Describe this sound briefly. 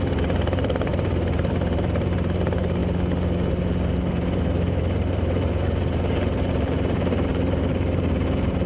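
Robinson R22 helicopter's piston engine and two-blade rotor running steadily, heard from inside the cockpit as a loud, even drone with no change in pitch.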